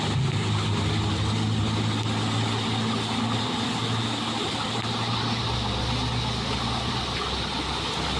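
Steady low engine-like hum of a motor running at a distance, with one sharp click about five seconds in.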